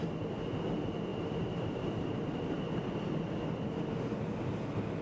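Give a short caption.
New York City subway Q train running through a tunnel, heard from inside the front car: a steady rumble and rail noise.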